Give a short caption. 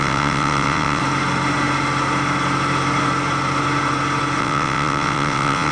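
Fire engine's motor running at a steady speed, driving its water pump to feed the hoses.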